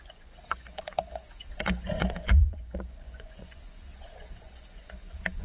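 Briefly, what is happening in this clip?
Underwater sound picked up by a GoPro in its housing: a low water rumble with scattered clicks and knocks.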